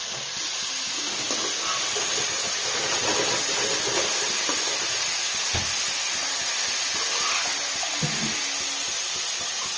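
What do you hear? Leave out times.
Chopped mixed vegetables sizzling as they fry in mustard oil in a steel kadhai, stirred with a metal spatula that scrapes and clicks against the pan now and then. The vegetables are being fried until they soften.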